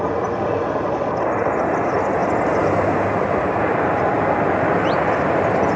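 Distant intermodal container freight train hauled by a Bombardier Traxx electric locomotive: a steady rumble of the wagons rolling on the rails, growing slightly louder. A short rising chirp about five seconds in.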